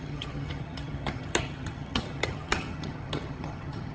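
Footsteps clicking on a hard polished concrete floor: a string of sharp clicks, about two to three a second at uneven spacing, over a steady low hum.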